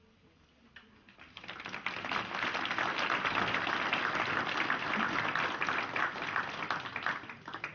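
Crowd applauding, building up about one and a half seconds in after a brass chord dies away. Near the end the brass players start playing again.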